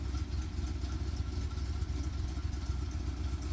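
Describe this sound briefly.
1969.5 Dodge Super Bee's 440 Six Pack big-block V8 idling with a steady low rumble.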